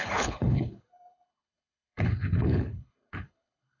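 Cardboard boxes and packaging being handled on a plywood workbench: dull thuds and knocks in two bunches, one at the start and one about two seconds in, with a single short knock just after.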